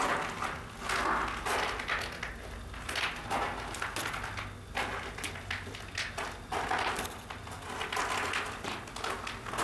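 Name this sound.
knocks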